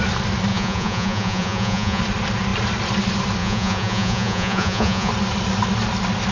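A wooden spatula stirring a large bowl of cut raw chicken feet with chopped vegetables, with a couple of light knocks against the bowl, over a steady hiss and low hum.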